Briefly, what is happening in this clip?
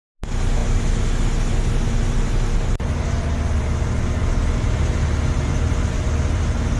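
Heavy diesel engines of fire trucks running steadily.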